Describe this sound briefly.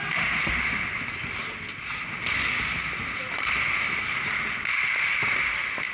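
Ice hockey play heard from a camera mounted in the goal: skates scraping on the ice with several sharp clacks of sticks and puck.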